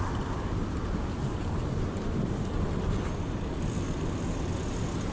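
Wind rushing over the microphone of a camera riding on a moving bicycle, with a steady low rumble from the ride.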